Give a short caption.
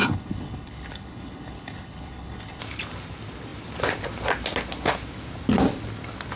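Kitchen scissors cutting through the hard shell of a cooked lobster tail, and the shell being pried open: irregular sharp cracks and crunches.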